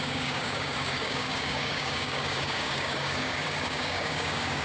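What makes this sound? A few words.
engine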